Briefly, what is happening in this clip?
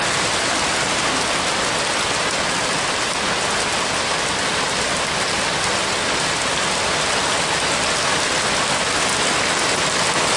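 Steady rain: an even hiss with faint scattered ticks of drops, slowly growing louder.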